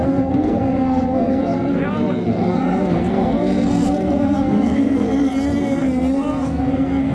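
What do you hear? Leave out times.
Several Beetle-class autocross cars racing on a dirt track, their engines running hard together, with a few short rises and falls in pitch as drivers rev up and lift off.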